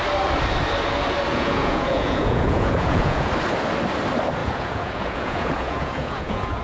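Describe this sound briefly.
Rushing water and the rumble of a raft tube sliding down an enclosed plastic waterslide tube, a steady echoing roar inside the tube.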